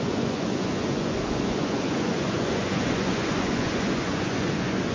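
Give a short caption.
Ocean surf: a steady rushing wash of waves that swells and eases slowly.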